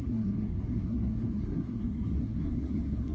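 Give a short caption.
Steady low rumble inside the cabin of a Boeing 777-300ER rolling out on the runway after touchdown, with a faint steady hum from its engines.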